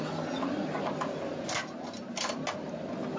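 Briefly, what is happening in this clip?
Scattered sharp metal clicks and knocks as a motorcycle's seat-frame bracket and its bushings are handled and fitted onto the frame, over a low murmur of background voices.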